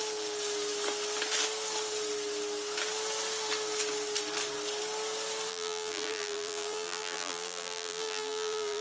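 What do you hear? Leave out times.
Upright vacuum cleaner running with a steady motor whine while sucking up sequins, glitter and beads from a shag rug, the debris clicking and rattling up through the machine.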